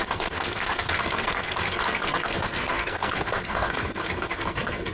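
Crowd applauding, a dense patter of many hands clapping that thins and fades near the end.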